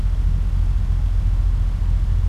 Ventilator vent I dont know how to describe this better ?